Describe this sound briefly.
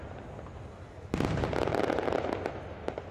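Aerial firework shells bursting overhead.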